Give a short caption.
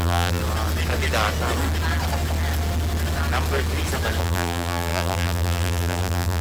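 Steady, loud low drone of a passenger ferry's engine heard from inside the cabin, with voices talking over it.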